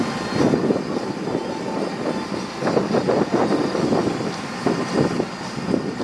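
Off-road 4x4 crawling along a rutted snow trail: the engine runs under load, with irregular surges of noise as the truck rocks through the ruts.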